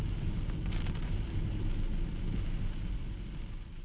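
Heavy rain on a moving car, heard from inside the cabin, over a steady deep rumble of road and engine. It fades away near the end.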